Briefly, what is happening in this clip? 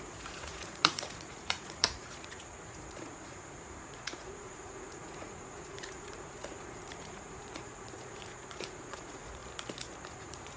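Handling of a small cardboard box and plastic packaging: tape and a seal being picked at and torn off, with plastic crinkling and scattered sharp clicks and taps.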